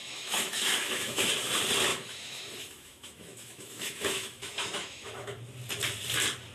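Plastic stretch wrap on a cardboard box crinkling and rustling as fingers pick and tear at it, in irregular scratchy bursts.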